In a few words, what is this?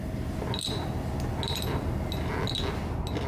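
clicks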